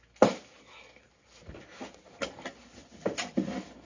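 Plastic packing and a cardboard shipping box being handled during unpacking: one loud short sound about half a second in, then several quieter short rustles and taps.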